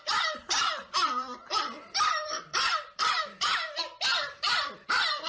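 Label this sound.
dog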